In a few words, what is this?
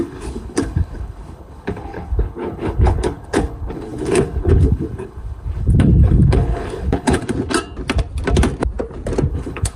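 cordless drill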